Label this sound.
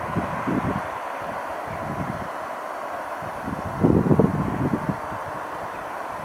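wind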